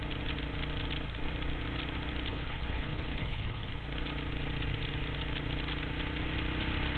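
Honda dirt bike engine running at a steady, even pitch while riding, with two short breaks in its note, about one and a half seconds in and again about four seconds in.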